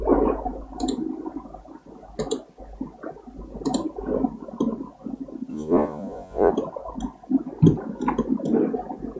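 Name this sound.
computer mouse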